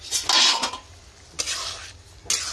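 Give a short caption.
Metal ladle stirring palak paneer in a kadai, scraping and clinking against the pan in several strokes.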